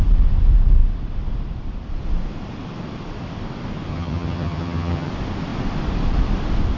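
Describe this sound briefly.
Surf breaking and washing on a beach, with wind buffeting the microphone in a heavy, gusting rumble.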